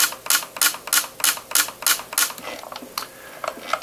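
YAG laser firing a rapid series of shots: eight sharp clicks at about three a second, stopping about two and a half seconds in, with a few fainter clicks near the end. Each shot vaporizes part of a vitreous floater into tiny gas bubbles.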